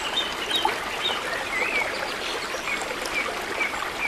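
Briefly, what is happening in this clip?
Forest stream running steadily over rocks, with small birds singing over it: repeated short chirps and a couple of fast trills.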